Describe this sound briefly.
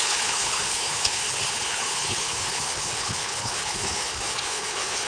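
Wind rushing over the microphone of a camera mounted on a road bike during a fast downhill, with the low rumble of the buffeting and tyres on asphalt, and a few small clicks and rattles from the shaking mount.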